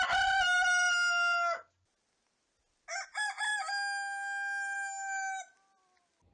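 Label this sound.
rooster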